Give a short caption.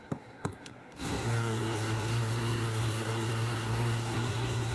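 Electric toothbrush running with a steady buzz as its head scrubs a circuit board clean.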